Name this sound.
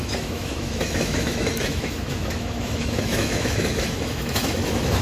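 freight train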